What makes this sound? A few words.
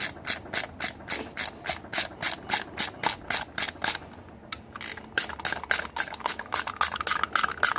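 ratchet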